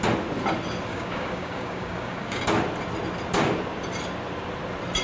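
Plates and metal forks being set down on a stainless-steel counter: about five separate clinks and knocks, some with a short bright ring, the two loudest a little under a second apart in the middle.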